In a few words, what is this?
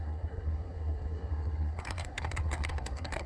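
keyboard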